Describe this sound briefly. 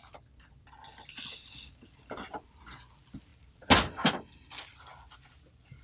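Clear plastic protective wrap being peeled off a printer's casing.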